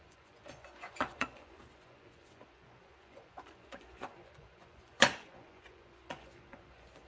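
Scattered light clicks and knocks of hands fitting hoses and a bracket on an engine's intake plenum. There is a small cluster about a second in and a single sharper knock about five seconds in.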